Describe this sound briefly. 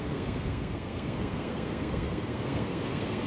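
Ocean surf breaking and washing over a rocky shore, with wind buffeting the microphone.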